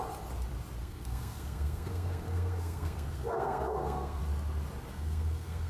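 A dog barking faintly: a brief sound just after the start and a single short bark about three and a half seconds in, over a low steady rumble.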